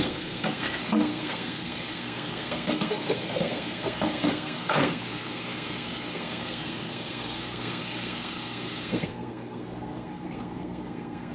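Kitchen tap running into the sink, a steady hiss of water that is turned on abruptly and shut off about nine seconds later. A few knocks of things set down in the sink sound over it, the sharpest about half a second in.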